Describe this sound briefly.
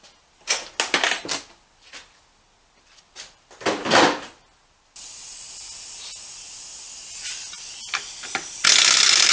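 Pneumatic impact wrench hammering lug nuts loose on a car's rear wheel.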